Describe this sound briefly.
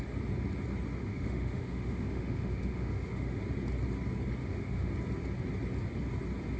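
Hotpoint SUTCD97B6PM condenser tumble dryer running a shirts cycle: the motor and fan give a steady low hum and rumble as the drum turns the clothes over, with a faint steady whine above it.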